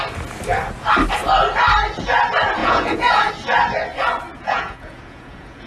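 Voices yelling and shouting in repeated bursts with no clear words, dying down about five seconds in.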